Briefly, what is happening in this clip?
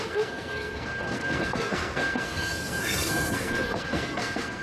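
Freight train cars rolling past at speed: steady rumble and clatter of steel wheels over rail joints.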